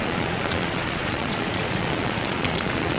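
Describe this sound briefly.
Steady rain falling on rainforest ferns and foliage, an even patter with a few sharper drips standing out.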